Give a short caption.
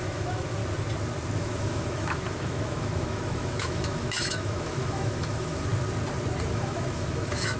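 Gopchang and vegetables sizzling as they are stir-fried in a hot pan, with irregular sharp clicks and scrapes of utensils against the pan over a steady low hum.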